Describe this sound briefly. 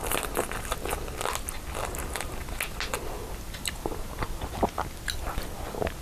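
Close-miked eating: crunching bites and chewing of raw onion and curried lobster and prawn, with many wet mouth clicks.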